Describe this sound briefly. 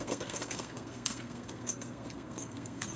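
Zippers on a Dakine Mission Photo 25L backpack's pouches being drawn.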